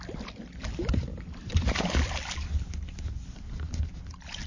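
Water sloshing and splashing against a small fishing boat, with scattered knocks of handling. A louder splash comes about two seconds in.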